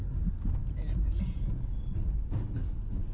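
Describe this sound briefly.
Steady low rumble of a car's engine and tyres on the road, heard from inside the cabin while driving, with voices talking over it.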